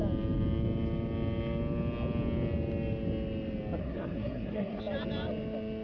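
Engine of a 2.6 m radio-controlled P-51 Mustang model idling steadily on the ground, with wind rumbling on the microphone.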